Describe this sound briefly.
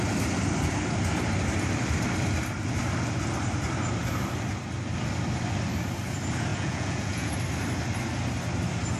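Freight train of railroad tank cars rolling past: a steady rumble of steel wheels on the rails, with occasional clacks.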